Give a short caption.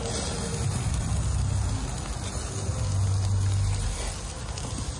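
Chicken thighs sizzling over hot charcoal on a kettle barbecue grill: a steady hiss, with a low uneven rumble underneath.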